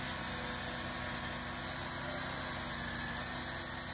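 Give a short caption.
Norwood portable bandsaw mill running: its small gas engine drives the band blade through a log while the saw head is cranked along the track, with a steady high whine over the engine.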